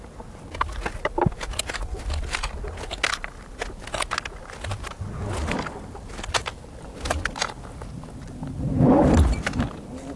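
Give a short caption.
Oil pan being fitted to a VW 1.9 L ALH TDI engine.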